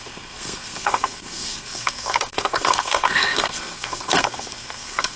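Close handling noises: irregular bursts of crackling clicks, with one louder knock about four seconds in.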